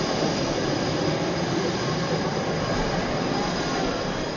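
Twin turbofan engines of an F/A-18 Super Hornet running as it taxis along the runway: a loud, steady jet noise with a faint high whine over it, slowly fading as the jet moves away.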